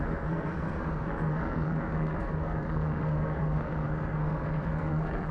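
5-inch knobby fat-bike tyres rolling on pavement, a steady droning hum, over a low rumble of wind on the microphone.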